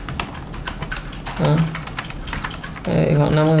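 Computer keyboard keys being typed in quick, irregular clicks while values are entered in a software dialog. A short hum of voice comes about one and a half seconds in, and speech starts near the end.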